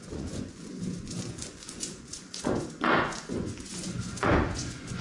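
Small foam roller spreading gelcoat onto a boat hull in quick back-and-forth strokes, with two louder strokes about two and a half and four seconds in.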